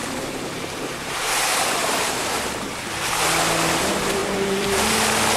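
Bow wave of a 36-foot sailing sloop rushing and splashing along the hull as it drives through choppy water, with wind buffeting the microphone. The rush swells about one and a half seconds in, eases briefly near the middle and grows louder again toward the end.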